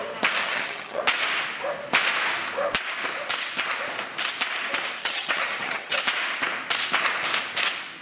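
A group of traditional Goaßl whips cracked in rhythm by several whip crackers: a loud sharp crack a little under once a second, with fainter cracks in between. The cracking thins out near the end, then one loud crack comes just before the end.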